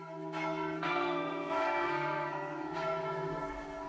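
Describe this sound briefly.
Church tower bells ringing the noon peal.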